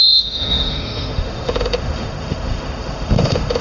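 Referee's whistle: one short, loud, high blast for about half a second, signalling the restart. About three and a half seconds later a football is kicked with a sharp thud.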